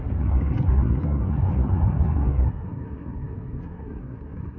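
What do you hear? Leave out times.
A car driving on a city road, heard from inside: a steady low rumble of engine and tyres.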